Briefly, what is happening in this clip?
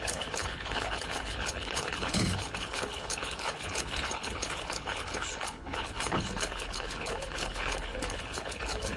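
Stainless-steel hand-cranked coffee grinder grinding beans: a steady, rapid crunching and rattling as the crank is turned.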